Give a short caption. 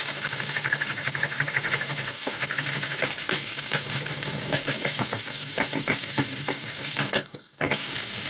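Steel machete blade being sharpened by hand with a whetstone.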